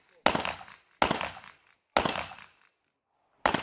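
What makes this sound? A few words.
pistol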